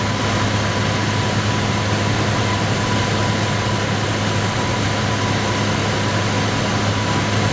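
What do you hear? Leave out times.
Pilatus PC-6 Porter's engine and propeller running steadily in flight, heard inside the cabin: a constant low hum with a thin steady high tone over airflow hiss.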